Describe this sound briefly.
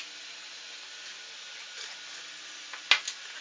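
Light clicks and knocks of a metal speed square and a pine board being handled and set down on a wooden workbench: a few scattered taps.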